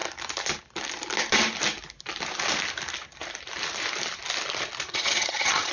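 Glossy black plastic shipping mailer crinkling and rustling as it is handled and pulled open, with a sharp, loud crackle about a second in.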